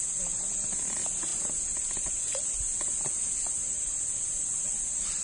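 Steady high-pitched insect chorus, crickets or cicadas in the forest, with faint scattered ticks and taps.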